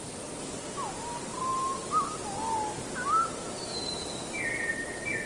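A bird whistling a short run of sliding notes, then a few higher, steadier whistles near the end, faint over a steady background hiss.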